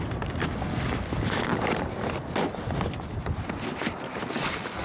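Canvas sail cover and sailcloth rustling and crinkling as they are pulled and folded by hand on the boom, with irregular scrapes and one louder hit about two and a half seconds in.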